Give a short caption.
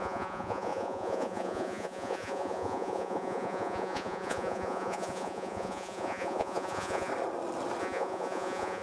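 Skateboard wheels rolling over rough pavement, a steady rolling noise broken by sharp clacks of the board popping and landing.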